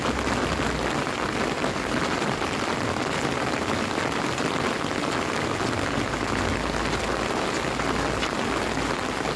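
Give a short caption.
Steady rain falling on a wet paved road and roadside grass, an even hiss.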